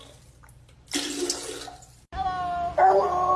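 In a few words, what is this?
dog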